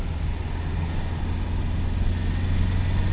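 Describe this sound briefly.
Mercedes-Benz Vito diesel van driving along, its engine and tyre noise heard from inside the cab.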